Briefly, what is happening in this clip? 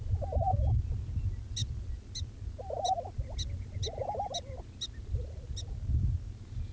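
Displaying male lesser prairie-chickens calling on their lek.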